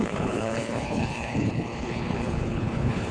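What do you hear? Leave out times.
Radio-controlled model airplanes flying, their motors and propellers buzzing with pitch that rises and falls as they turn and pass.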